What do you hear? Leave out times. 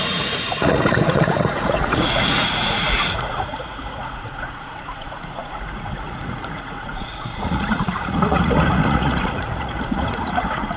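Underwater scuba breathing.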